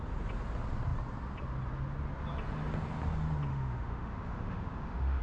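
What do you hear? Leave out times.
City street traffic: cars driving past with engines running and tyre noise.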